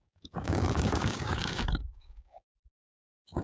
Sound effects > Natural elements and explosions
sounds of rock movements from a plant tray part 2.
concrete, rocks, boulder, demolition, gravel, stone, elemental, movement, destruction, stones, dirt, debris, falling, avalanche, fall, pebbles, earth, rock, rubble, scraping